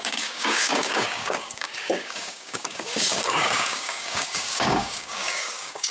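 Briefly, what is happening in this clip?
Handling noises of opening a car door and climbing into the driver's seat.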